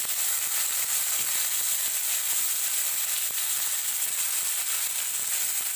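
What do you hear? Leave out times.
Fish steaks shallow-frying in oil on a flat iron tawa: a steady sizzle with faint scattered ticks. The fish is close to done, and a slotted spoon is moving them in the pan.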